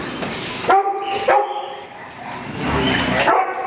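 A dog barking: two loud barks about a second in, half a second apart, and another bark near the end.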